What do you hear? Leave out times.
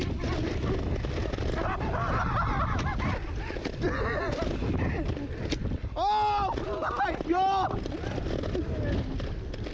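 Wind buffeting the microphone and tyres rumbling over a dirt trail as an electric mountain bike is ridden over jumps, with a few short shouts.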